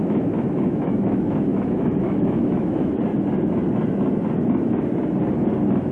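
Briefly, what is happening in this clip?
Train running along the track: a steady rumble with faint repeated clicks from the wheels.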